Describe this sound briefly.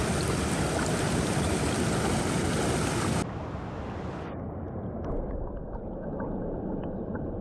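Rushing mountain creek water.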